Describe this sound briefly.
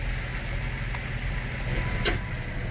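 Steady low rumble of street traffic.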